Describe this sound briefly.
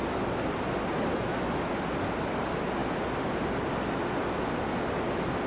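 Loud, steady rush of water, unbroken and unchanging.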